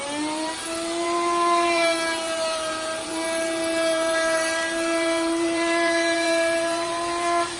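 Electric handheld trim router spinning up to speed in the first half second, then running with a steady high whine.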